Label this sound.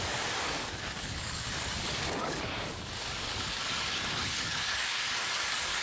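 wind and skis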